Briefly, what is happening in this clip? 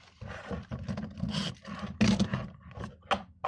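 Crinkling and tearing of newspaper-like paper wrapping as it is pulled off a stack of plastic sport stacking cups, in long rustling stretches with a short pause in between.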